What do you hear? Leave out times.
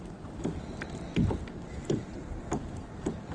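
Small waves lapping and slapping against plastic kayak hulls, with many scattered light knocks and a low rumble of wind on the microphone.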